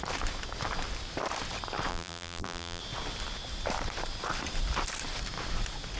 Soundscapes > Nature
Footsteps walking bush-walk hike summer australia